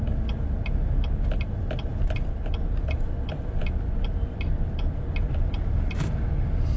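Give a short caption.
Steady low rumble of a truck driving on snow-covered roads, heard from inside the cab: engine and worn Goodyear all-season tyres.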